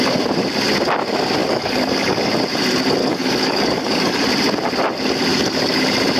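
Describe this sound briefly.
Strong wind buffeting the microphone in gusts over choppy, wave-tossed water.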